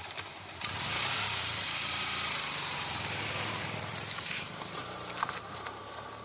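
Air-cooled motorcycle engine running just after being kick-started, revved up about half a second in and then held, easing off slowly.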